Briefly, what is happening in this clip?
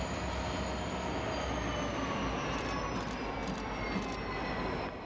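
EMD SD50-2 diesel locomotives, turbocharged 16-cylinder two-stroke engines, working in a rail yard.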